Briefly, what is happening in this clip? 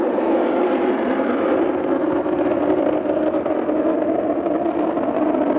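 Military jet's engines running on the runway: a steady, even rushing noise that holds the same level throughout.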